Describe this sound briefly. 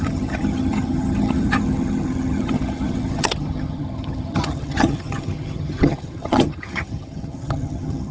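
Clicks and knocks from handling a 2019 Subaru Outback's rear door and folding rear seat back.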